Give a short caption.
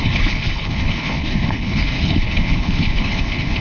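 Mountain bike riding fast on a dirt trail: a steady rumble of tyres and wind on the handlebar-mounted microphone, with scattered sharp rattles and knocks from the bike over bumps.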